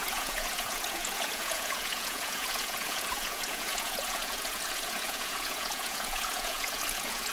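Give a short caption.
Running water of a stream, flowing steadily with a light trickling, splashing texture.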